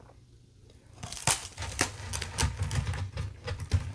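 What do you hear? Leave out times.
Close-up biting and chewing of a thin sheet of carbonated ice coated in powdery frost: crisp crunches throughout, with two long runs of dense crunching.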